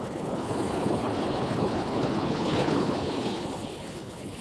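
Surf breaking and washing up the sand, swelling to its loudest about three seconds in and then easing off.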